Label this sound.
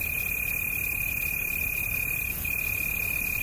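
cricket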